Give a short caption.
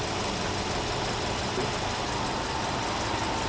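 Subaru Impreza 15S's 1.5-litre flat-four engine idling steadily.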